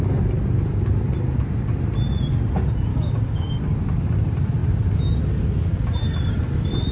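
Steady low rumble of street traffic, with short high chirps coming and going above it.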